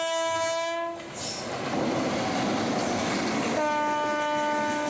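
WAP-7 electric locomotive sounding its horn twice, about a second or more each, the second blast a little lower in pitch, over the loud rush and clatter of the train passing close by.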